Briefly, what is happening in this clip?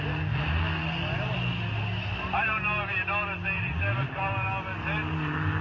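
Several demolition derby cars' engines running and revving at once, their pitch rising and falling, with voices over them.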